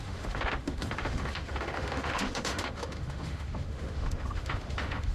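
Dozens of freshly netted small baitfish flopping on a fibreglass boat deck, a rapid, irregular pattering like rain, over a steady low rumble.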